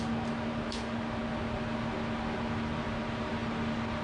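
Several sharp clicks in the first second, from a butane torch lighter being sparked to shrink heat-shrink tubing over a wire terminal. A steady machine hum runs underneath.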